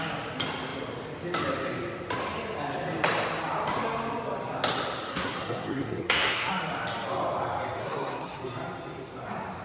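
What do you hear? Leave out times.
Badminton rackets striking a shuttlecock in a rally.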